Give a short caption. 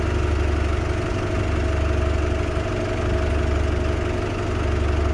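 Forklift engine running steadily under load, with a steady whine as the mast hydraulics raise a car on the forks.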